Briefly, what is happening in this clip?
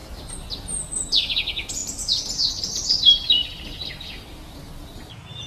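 Small birds singing and chirping.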